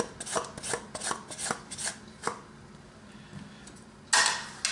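Butternut squash being sliced on a small ceramic mandoline: about seven quick rasping strokes, roughly three a second, stopping about two and a half seconds in. Near the end there is a single loud scraping clatter, louder than the slicing.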